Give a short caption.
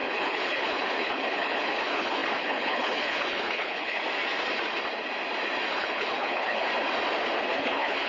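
Freight cars rolling past at close range: steel wheels running on the rails and car bodies rattling, making a loud, steady noise that goes on without a break.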